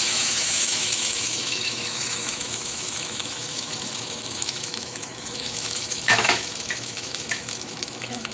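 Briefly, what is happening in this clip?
Butter melting and sizzling in a hot non-stick frying pan.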